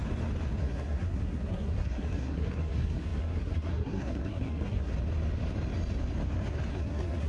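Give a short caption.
Freight train cars rolling past at close range: a steady heavy rumble of steel wheels on the rails with clattering from the cars, and faint high wheel squeals now and then.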